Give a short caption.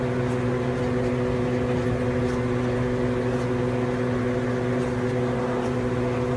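Steady electrical hum made of several low, even tones over a faint hiss.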